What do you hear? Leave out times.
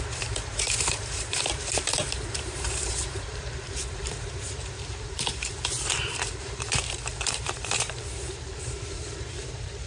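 Irregular clicks, creaks and scrapes of 3/4 inch flexible drip-irrigation tubing being twisted and pushed by hand onto a plastic T connector until it seats at the fitting's neck.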